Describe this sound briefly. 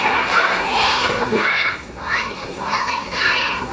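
High voices of young children speaking their lines on stage, one after another in quick turns, over a steady low hum.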